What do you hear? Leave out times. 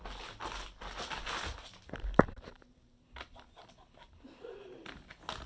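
Large plastic zipper storage bag crinkling and rustling as it is stomped on with bare feet and pressed by hand.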